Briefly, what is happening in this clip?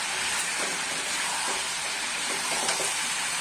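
Chicken pieces with spice powders sizzling in hot oil in a metal pan while being stirred, with a few light clicks of the spoon against the pan.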